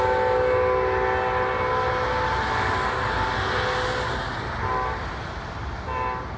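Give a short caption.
Amtrak P40DC diesel locomotive's air horn sounding a multi-note chord in the long, long, short, long pattern, the warning for a grade crossing.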